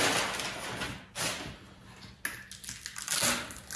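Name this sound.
paper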